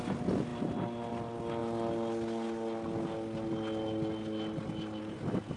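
A ship's horn sounds one long, steady blast of about four seconds, starting about half a second in. Wind buffets the microphone before and after it.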